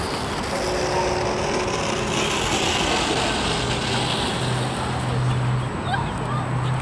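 Outdoor ambience: a steady rush of distant traffic, with a low steady hum coming in about halfway and growing stronger near the end.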